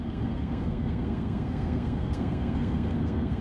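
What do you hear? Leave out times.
Inside the car of an E5 series Shinkansen running at speed: steady running noise, heavy in the low range, with a constant low hum and a faint high tone.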